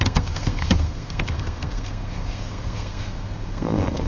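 Computer keyboard typing: quick, irregular key clicks, thickest in the first second, over a steady low hum. A brief rough buzz comes near the end.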